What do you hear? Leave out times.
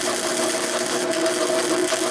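Welding arc laying a bead on an exhaust pipe.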